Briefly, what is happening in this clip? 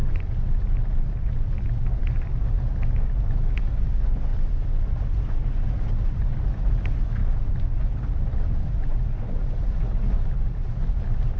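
Maruti Suzuki Ignis driving slowly in first gear on a wet, rough road, heard from inside the cabin: a steady low rumble of engine and tyres, with scattered light ticks over it.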